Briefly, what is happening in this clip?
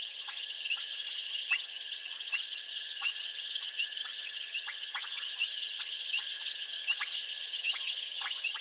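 Night chorus of insects and frogs at a waterhole: a steady high shrill with rows of short, regularly repeated chirps, and scattered sharp clicking calls.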